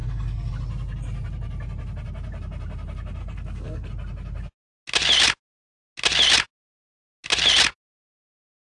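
Steady low rumble of a car's cabin, cut off about four seconds in. Then a dog panting in four short bursts, each about half a second long and about a second apart, with silence between them.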